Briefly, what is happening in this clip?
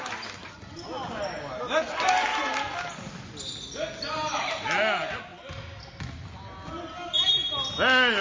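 Sounds of a basketball game in a gym: a ball bouncing on the hardwood floor, with scattered shouts from players and spectators.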